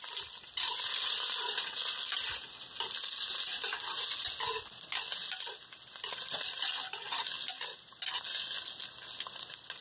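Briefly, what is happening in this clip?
Sliced sausage frying in hot oil in a clay pot, with a steady sizzle that is loudest just as the slices go in. A spoon scrapes and clicks as it stirs them.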